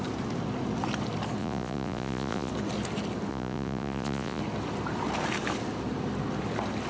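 Fishing boat's engine running with a steady low hum, over sea water washing against the hull and wind on the microphone, with a few faint splashes or knocks.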